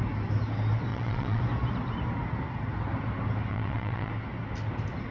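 A low, steady engine hum over outdoor background noise, easing off about four and a half seconds in, with a few faint sharp clicks near the end.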